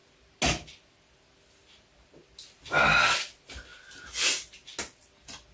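A sharp knock about half a second in, then a short burst of noise around three seconds, followed by the scratchy, intermittent strokes of a box cutter's blade slitting the packing tape on a cardboard box.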